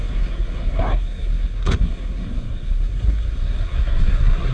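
Jeep engine running at low revs as it crawls over rough trail, heard from inside the cab as a steady low rumble. A short squeak comes about a second in, and a single sharp knock just before two seconds.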